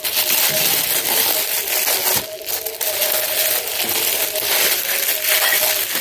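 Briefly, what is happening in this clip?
Plastic bubble wrap crinkling and crackling as hands handle it and peel it off a stainless steel mug, with many small irregular crackles.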